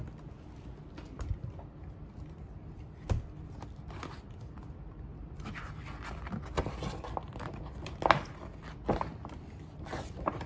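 A hardcover picture book being handled: a few knocks as it is moved, then, about six seconds in, the cover swung open and the pages turned, with paper rustling and several sharp crisp flicks.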